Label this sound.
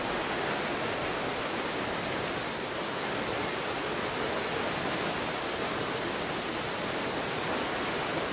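waterfall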